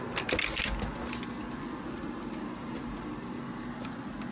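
A short burst of rustling and clicks from handling and moving about, about half a second in, then quiet room tone with a faint low hum.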